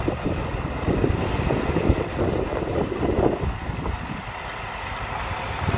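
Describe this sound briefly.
Small crawler bulldozer's diesel engine running as the dozer pushes a load of loose soil.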